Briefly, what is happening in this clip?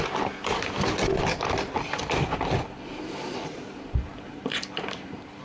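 Dry cornflour being eaten through a straw.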